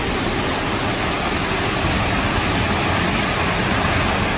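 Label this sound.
waterfall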